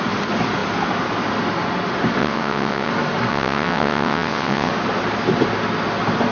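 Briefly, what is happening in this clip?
Steady road noise heard from inside a moving car's cabin: tyres and engine at highway speed, with a couple of light bumps late on.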